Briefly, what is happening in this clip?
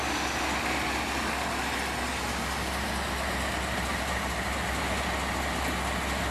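Diesel engine of a large four-wheel-drive farm tractor running steadily as it drives past on the road.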